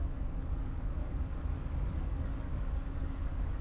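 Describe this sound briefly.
Steady low rumble aboard a moving ferry, with a faint machinery hum running through it.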